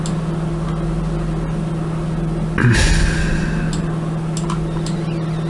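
A steady low hum with a few faint clicks, broken about two and a half seconds in by one short, loud sound that dies away within about half a second.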